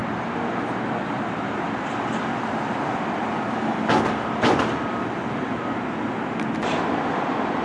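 Steady rumble and rattle of a moving train, with two sharp knocks about half a second apart just past halfway.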